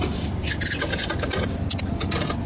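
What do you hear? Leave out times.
Small metal clicks and clinks of nuts and washers being threaded and tightened onto truck battery terminals, irregular and light, with a few louder clinks.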